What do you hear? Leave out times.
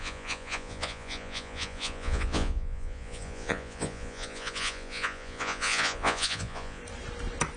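Hands handling computer parts and their plastic packaging.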